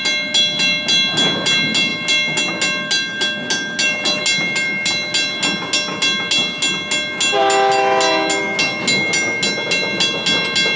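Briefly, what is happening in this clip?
WCH mechanical grade-crossing bell ringing in steady, rapid strikes over the rumble and wheel clatter of freight cars rolling slowly past.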